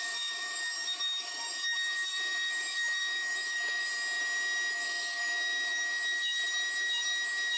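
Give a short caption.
Router in a JessEm router lift running at full speed with a 1/8-inch flush-trim bit, a steady high-pitched whine, as small wooden parts are fed against the bit to trim off the excess.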